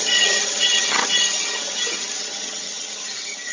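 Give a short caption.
Compressed-air spray gun hissing as finish is sprayed onto pine furniture, over a steady motor hum, with a few sharp knocks.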